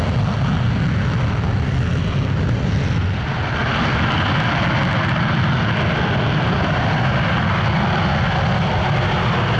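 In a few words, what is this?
jet engine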